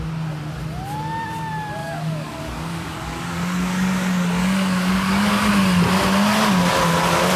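Small 4x4 off-roader's engine running steadily under load as it ploughs through mud, growing louder as it approaches. A wash of mud and tyre noise builds over the second half.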